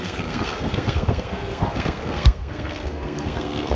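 Propeller-driven biplanes droning overhead in formation, with wind buffeting the microphone. About two and a half seconds in, a single loud boom from a ground pyrotechnic explosion.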